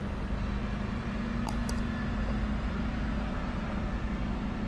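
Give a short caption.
Diesel engines of army trucks running steadily as the trucks drive across the paddock, a constant low rumble.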